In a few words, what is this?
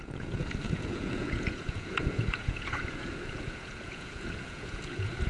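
water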